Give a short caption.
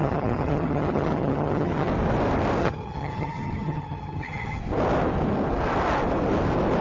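Electric go-kart motor whining, its pitch gliding up and down with speed, under stretches of loud rushing noise from the kart at speed.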